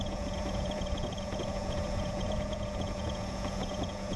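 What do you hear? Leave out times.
Radio-controlled model boat's motor running at a steady pitch, heard close up from on board, with water rushing against the hull as it speeds across the lake.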